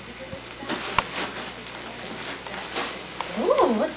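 Light crackles of wrapping and tissue paper handled by a baby, then near the end a baby's high squealing call rising and falling in pitch.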